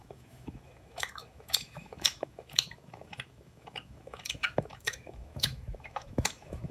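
A person chewing a sour, chewy candy close to the microphone: irregular wet smacking clicks of the mouth and teeth.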